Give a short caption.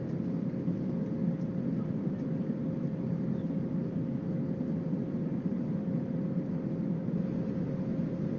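Steady engine and airflow noise of an Airbus A319 heard inside the cabin while climbing after takeoff, a low rushing noise with one steady mid-pitched tone held over it.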